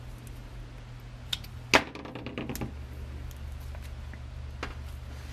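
Handling noises from a Neutrik PowerCON TRUE1 plastic cable connector and a Torx screwdriver: a few small clicks, with one sharp click about one and a half seconds in followed by a brief clatter, over a steady low hum.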